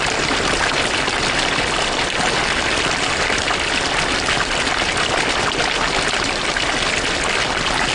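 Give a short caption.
Water from a fountain splashing and pouring steadily.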